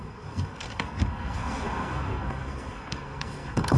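Small metal clicks and knocks of U-bolt clamps and nuts being fitted to a kayak stabilizer bar by hand, with a quick run of louder clicks about three and a half seconds in.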